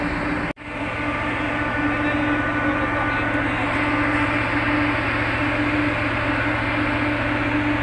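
Boat engine running with a steady drone. The sound drops out for an instant about half a second in.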